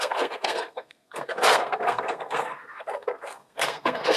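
Thin-walled 3D-printed lightweight PLA cowling scraping and rubbing against the RC plane's fuselage as it is pushed on by hand, in a few scratchy stretches with short breaks; the tight cowling is not going on all the way.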